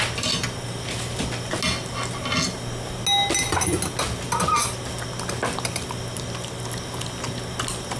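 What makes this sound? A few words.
dishes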